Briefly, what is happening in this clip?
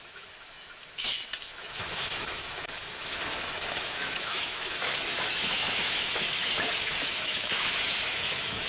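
Earthquake shaking picked up by a security camera's microphone.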